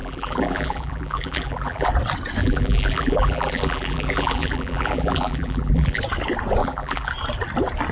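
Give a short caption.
Kayak paddle strokes splashing and dripping, with water lapping against the hull.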